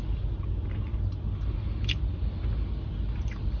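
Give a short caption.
Close-up chewing and biting of a jalapeño popper chicken sandwich: wet mouth noises with many small irregular clicks and crunches, over a steady low rumble.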